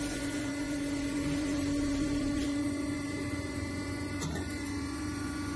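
Ravaglioli 400 V tractor tyre changer running, its motor giving a steady hum at one fixed pitch while the chuck moves, with a faint click near the end.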